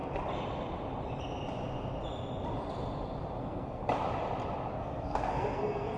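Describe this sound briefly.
Indoor doubles racket-sport rally.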